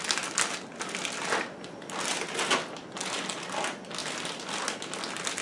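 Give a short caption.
Plastic gallon-size zip-top freezer bag crinkling in irregular rustles as the food inside is stirred around by hand.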